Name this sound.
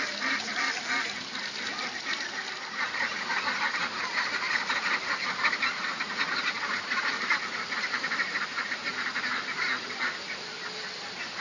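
duck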